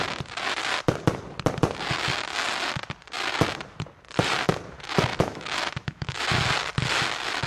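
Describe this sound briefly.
Fireworks display: after a short lull, a rapid, continuous string of firework bangs with crackling between them.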